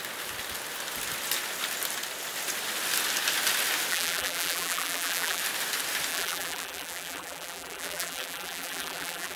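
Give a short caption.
Heavy rain pattering down during a storm, swelling and easing in waves.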